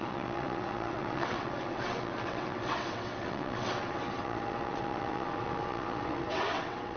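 Y81F-3150 hydraulic metal scrap baler running, a steady machine drone with a constant whine, broken by a handful of scattered metal clanks.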